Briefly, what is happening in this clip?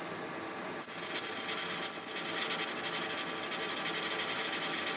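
Metal lathe running with a brazed carbide tool cutting the spinning part.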